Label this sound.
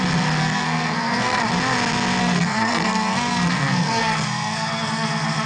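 drone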